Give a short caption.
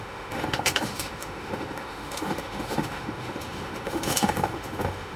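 A nylon strap and plastic GoPro chin mount being handled and fitted onto a motorcycle helmet: scattered rustling, scraping and small clicks.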